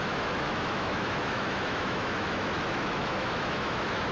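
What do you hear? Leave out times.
Evektor EuroStar ultralight in cruise flight, heard from a camera on its tail: a loud, steady rush of airflow over the microphone, with the engine and propeller drone underneath.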